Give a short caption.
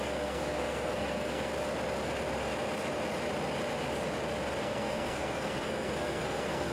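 Two-colour flexographic printing machine running steadily, its drive motors and rollers giving a continuous mechanical hum with a constant whine and a deeper drone that comes and goes.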